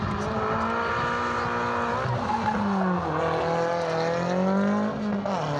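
Drift car's engine revving hard while sliding through a corner. Its pitch sags and climbs several times as the throttle is worked, dropping sharply near the end before picking up again.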